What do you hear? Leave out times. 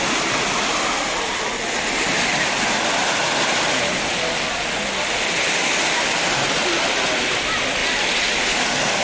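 Small sea waves breaking and washing up onto a sandy beach.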